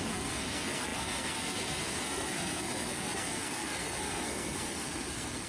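Sea surf breaking and washing up a pebble beach, swelling to its loudest about halfway through and then easing.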